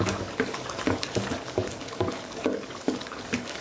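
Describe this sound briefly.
A pot of curry cow foot simmering and bubbling as chopped seasonings are tipped in from a plastic bowl.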